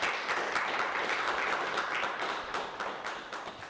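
Audience applauding: dense, steady clapping that dies away towards the end.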